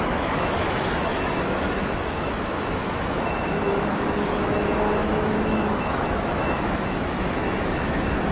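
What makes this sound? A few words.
jet airliner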